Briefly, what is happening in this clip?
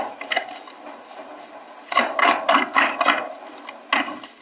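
Tarot or oracle cards being handled on a table.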